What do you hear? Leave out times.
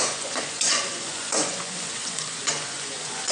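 A spatula stirring and scraping in a frying pan while food sizzles in hot oil.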